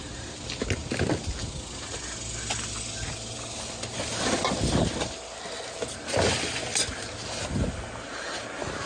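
Plastic trash bags rustling and crinkling as bags stuffed with clothes are pushed and handled, with a few sharp clicks and knocks, the sharpest about seven seconds in.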